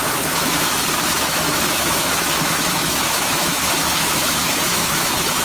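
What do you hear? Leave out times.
Water running steadily into a koi pond, an even trickling, splashing hiss with no change.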